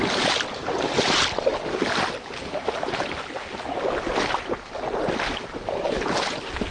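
Footsteps wading through marsh water and reeds, splashing and swishing about once a second.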